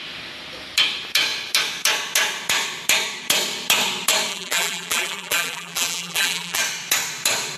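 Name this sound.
hammer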